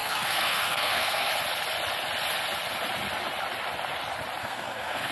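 Beaten eggs sizzling in hot oil as they are poured into a frying pan on a very hot gas camping stove: a steady hiss that eases off slightly.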